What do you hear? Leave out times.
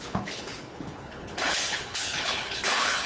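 Ratcheting torque wrench swung in short rasping strokes as it tightens cylinder head bolts, on the final 14 kgf·m pass of the tightening sequence.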